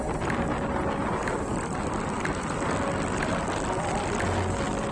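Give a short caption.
Steady wind and road noise from a scooter riding at cruising speed.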